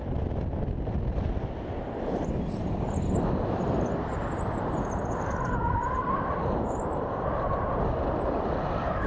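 Airflow rushing over the camera microphone of a paraglider in flight, a loud steady rumble. A faint wavering whistle joins about halfway through.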